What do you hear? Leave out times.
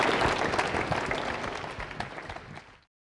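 Audience applauding.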